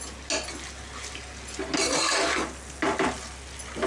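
Steel slotted spoon stirring curd into vegetables in a pressure cooker: a few sharp clinks of the spoon against the pot and a short stretch of scraping a little after one and a half seconds in.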